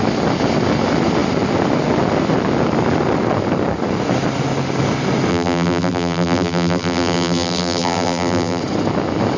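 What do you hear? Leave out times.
Ford Sierra RS Cosworth race car's turbocharged four-cylinder engine running under load at speed, heard from inside the stripped cabin together with wind and road noise.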